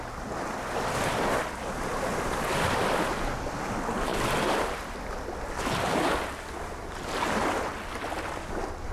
waters' speak always surprise: on a slightly bent lakeshore waves come in blasts
Ignalina, Lithuania, 9 September, 13:55